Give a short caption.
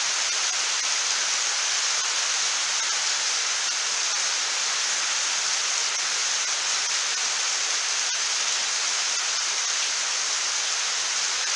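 Rain falling steadily in a dense, even hiss.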